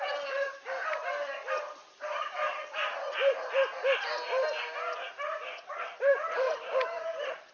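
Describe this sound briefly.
Hunting hounds baying, many drawn-out arching calls in quick succession, as they run a rabbit's trail.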